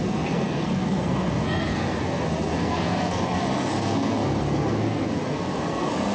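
Street traffic noise with a vehicle engine idling steadily under it; a short high-pitched call about one and a half seconds in.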